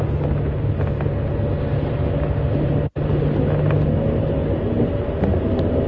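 Steady engine and road noise inside a moving road vehicle, a low hum under a hiss of tyres and wind, with a split-second dropout about two and a half seconds in.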